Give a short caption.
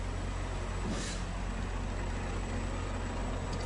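Steady low drone of idling diesel engines from the parked trucks and trailer refrigeration units.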